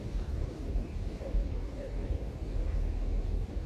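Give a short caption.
Ocean surf rushing steadily on a beach, under a heavy low rumble of wind buffeting the microphone.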